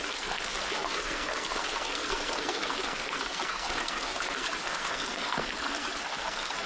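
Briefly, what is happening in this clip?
Stream running steadily: an even, unbroken rush of water.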